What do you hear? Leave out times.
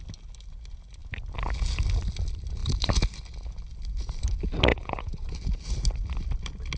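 Underwater sound picked up by a diver's camera.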